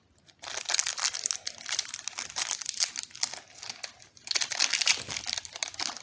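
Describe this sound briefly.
Shiny foil candy sachet crinkling and tearing open between the fingers. It comes in spells of dense crackling.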